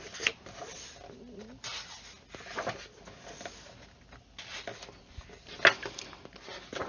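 Paper pages of a softcover coloring book being turned and smoothed flat by hand: soft rustling and brushing of paper, with a few light taps.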